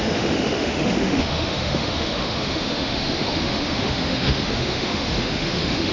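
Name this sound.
stream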